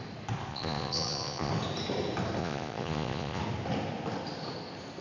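Basketball game on a gym floor: a ball is dribbled, and sneakers squeak several times in short, high chirps as players cut and run.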